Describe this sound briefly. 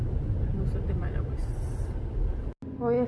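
Steady low road and engine noise inside a moving car's cabin, with a faint voice briefly in the background.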